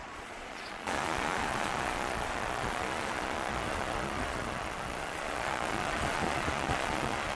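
Black Sea surf washing onto a pebble beach: a steady loud rush of waves that starts abruptly about a second in and falls away just before the end.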